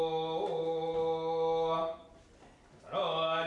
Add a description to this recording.
Chanting and bells, Zen Buddhism class, Ryuo-den hall, Kencho-Ji temple, in Kamakura town. Recorder LS-10